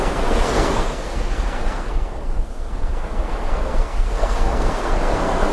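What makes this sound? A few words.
ocean waves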